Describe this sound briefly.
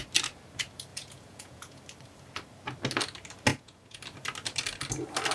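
Small Phillips screwdriver driving screws into a laptop's battery mounts: rapid light clicking and ticking in several bursts, with short pauses between screws.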